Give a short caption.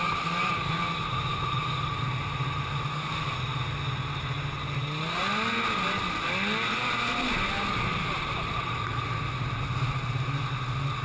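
Ski-Doo snowmobile engine running at a steady pitch.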